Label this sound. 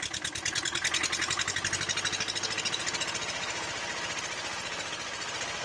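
tractor engine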